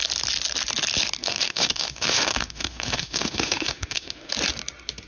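Plastic trading-card pack wrapper being torn open and crinkled, a dense run of irregular crinkles and sharp crackles that dies away near the end.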